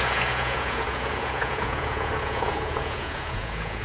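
Thin mustard and poppy seed paste being poured into a hot frying pan of oily onion masala. The pan sizzles with a hiss that slowly fades as the liquid spreads, over a steady low hum.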